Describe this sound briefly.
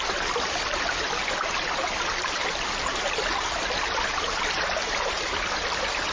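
Running water from a stream: a steady, even rush with a fine crackle and no change in level.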